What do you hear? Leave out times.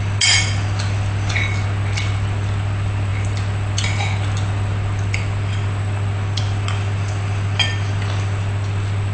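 A metal spoon clinks and scrapes against a ceramic plate while someone eats. About half a dozen sharp clinks ring briefly.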